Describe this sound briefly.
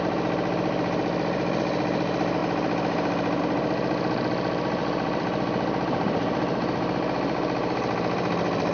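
Farm diesel engine running steadily with a clattering note: a small O&K wheel loader working manure.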